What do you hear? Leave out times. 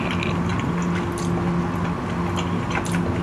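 Close chewing of a mouthful of spaghetti: small wet mouth clicks and smacks, scattered and irregular, over a faint steady hum.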